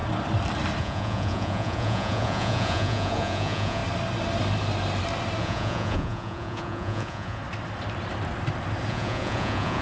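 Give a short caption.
Motor vehicle engines running steadily by the road, with traffic passing that swells in loudness a few times.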